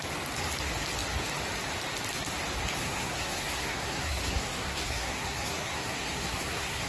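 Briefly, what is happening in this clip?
Steady rain falling on the leaves of garden trees and shrubs and on the ground, an even hiss of countless drops.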